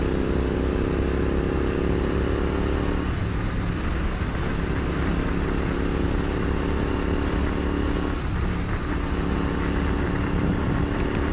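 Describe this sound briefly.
Royal Enfield 650 parallel-twin motorcycle engines cruising at a steady motorway speed, a steady exhaust drone whose pitch dips and settles slightly a few times as the throttle changes.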